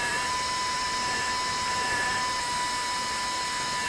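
Dental implant handpiece turning a 3 mm twist drill while preparing an implant site in a model jaw: a steady whine with a constant high tone.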